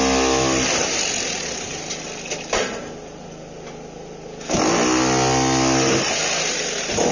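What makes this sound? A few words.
rotary hammer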